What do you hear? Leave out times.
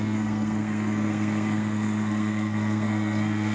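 Rice combine harvester running while it cuts the paddy crop: a steady, even engine drone with a strong low hum.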